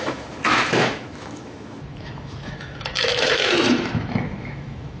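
Doritos tortilla chips being poured out of their bag onto a plate: two sharp clatters about a second in, then a short rustle of the chip bag a couple of seconds later.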